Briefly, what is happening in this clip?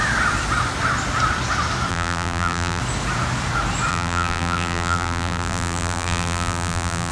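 Birds calling in repeated bouts of short calls, over a steady low hum.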